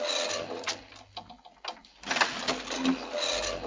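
Scissor lift's motor and scissor mechanism running with a rhythmic mechanical whirring and clicking. It is louder near the start and again from about two and a half seconds in.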